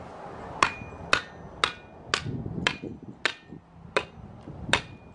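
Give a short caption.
Hammer repeatedly striking pieces of firewood down onto the blade of a cast-iron kindling splitter, splitting them into kindling: a run of sharp knocks in irregular bursts, some with a short metallic ring, with duller knocks of wood between the strikes.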